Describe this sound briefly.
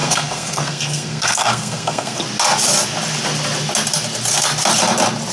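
Brush scrubbing and metal gearbox parts clinking in a solvent parts washer, with cleaning fluid running from the nozzle. There are many sharp clinks and scrapes at irregular intervals over a steady low hum.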